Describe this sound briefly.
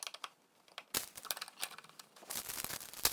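Intermittent clicks, scrapes and rustles of hands working on a wooden electrical outlet box: the box being handled, a marker writing on the outlets, and plastic crinkling.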